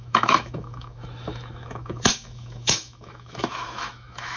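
Hard plastic toy parts clicking and snapping as a computer-panel piece is pushed onto a plastic display stand, with two sharp snaps a little past two seconds in, about two-thirds of a second apart, and lighter clicks around them.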